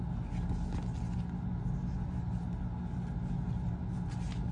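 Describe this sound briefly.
Paper instruction booklets and inserts being handled and flipped through, giving soft, intermittent paper rustles and slides over a steady low background hum.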